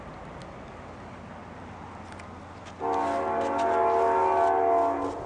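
Amtrak GE Genesis diesel locomotive approaching with a steady rumble, then sounding its horn about three seconds in: one loud chord held for about two seconds that then stops.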